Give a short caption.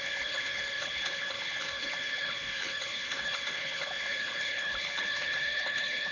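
Small geared DC motor, run off a 9-volt battery, whining steadily at one even pitch as it drives a model well pump through a string pulley, with scattered faint clicks. It starts as the battery clip is pressed on.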